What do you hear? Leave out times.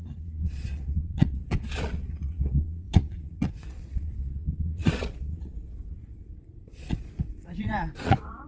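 Irregular clinks and knocks of hard objects striking one another, over a steady low rumble.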